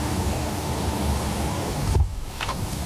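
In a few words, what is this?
wind noise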